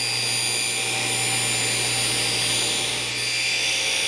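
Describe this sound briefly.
Delta 36-725 table saw running steadily with a high whine while its blade is raised up through a new MDF zero-clearance insert, cutting the blade slot.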